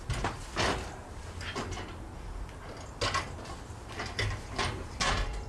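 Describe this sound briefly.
Irregular knocks and clanks of a Flat Dog roof rack frame being lifted and shifted onto a Land Rover Defender's roof.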